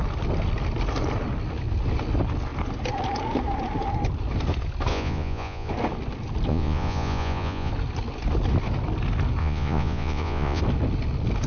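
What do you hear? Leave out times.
Wind buffeting the microphone over the crunch of mountain bike tyres on a gravel trail, with frequent knocks and rattles from the bike over rough ground.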